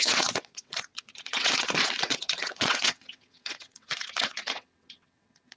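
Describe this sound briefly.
Wrapper of a pack of football trading cards being torn open and crinkled: a run of irregular ripping and rustling bursts.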